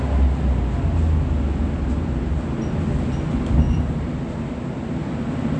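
Interior running noise of a Budapest M3 metro train slowing into a station: a continuous low rumble that eases off in the second half as the train comes to a stop.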